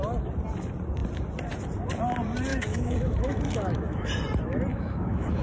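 Outdoor court background noise with faint distant voices. A few sharp knocks sound about two and four and a half seconds in.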